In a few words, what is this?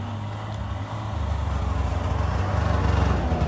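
snowmobile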